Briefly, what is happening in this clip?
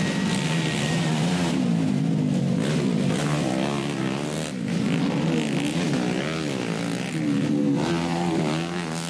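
Small dirt-bike engines revving up and down as the motorcycles race past, several at once, over crowd chatter.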